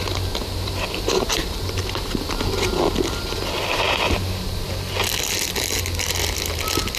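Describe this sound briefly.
Cardboard bait box being opened and the plastic bag of earthworms inside it crinkled and handled: scattered sharp clicks and rustles.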